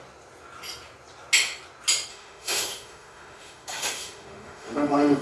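Spoons and forks clinking against ceramic plates and bowls as people eat: about four short, sharp clinks spread over a couple of seconds. A voice speaks briefly near the end, louder than the clinks.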